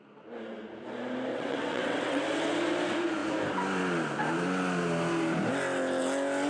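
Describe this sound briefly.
Historic rally car engines at full throttle on a tarmac stage, the pitch climbing through the revs and dropping at each gear change or lift for corners.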